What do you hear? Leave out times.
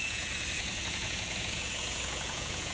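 An engine running steadily at a low, even speed, with a rapid low pulsing beat.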